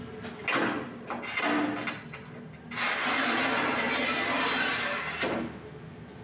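QEP 50-inch manual rail tile cutter scoring a large ceramic tile: two sharp knocks as the cutting head is set on the tile, then the scoring wheel drawn along the glazed surface for about two and a half seconds, a steady gritty scratch.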